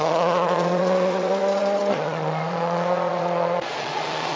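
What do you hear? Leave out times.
Rally cars driven hard on a gravel stage, their turbocharged engines revving up and falling back again and again through gear changes and lifts, with tyre and gravel noise.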